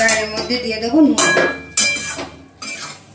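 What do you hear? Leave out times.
Metal spatula scraping and knocking against a metal cooking pot while stirring chicken pieces and sliced onions, in a series of short, irregular strokes.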